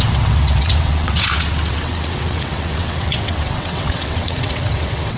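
Battered breadfruit frying in hot oil: scattered crackles and pops, the strongest about one and a half seconds in, over a steady low hum.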